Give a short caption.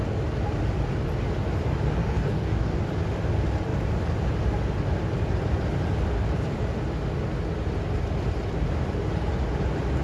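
Steady engine and road noise heard inside a vehicle's cabin while driving at highway speed, a constant low rumble with no change in level.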